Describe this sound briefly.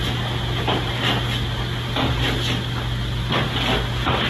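Someone climbing down a ladder.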